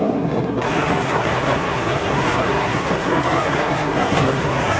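Steady engine drone under wind and sea noise, starting abruptly about a second in.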